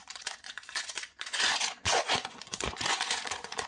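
A trading card pack's crinkly wrapper being torn open and crumpled by hand, a crackling rustle that swells twice.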